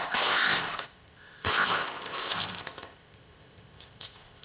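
Cordless impact wrench hammering in three short bursts on an engine mount bolt through an E12 reverse Torx socket, its motor winding down in falling pitch after each burst. A few faint clicks follow.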